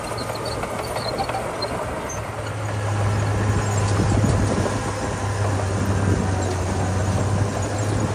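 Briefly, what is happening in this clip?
Crawler bulldozer's diesel engine running steadily under load with a low hum, as the machine pushes loose crushed gravel with its blade.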